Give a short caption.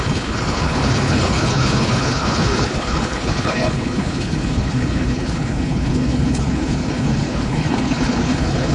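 Tractor engines running as a procession of tractors passes close by.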